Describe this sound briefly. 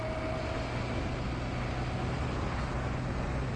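Honda XL650V Transalp's V-twin engine running under way, its pitch rising and falling several times with the throttle.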